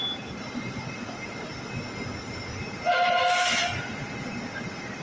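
Moscow metro train's horn sounding once, a steady pitched blast of about a second, about three seconds in, over the low hum of the train standing at the platform.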